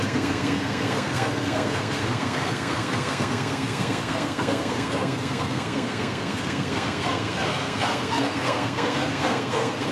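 Empty Fals hopper freight wagons rolling past: a steady rumble of wheels on the rails with some clattering.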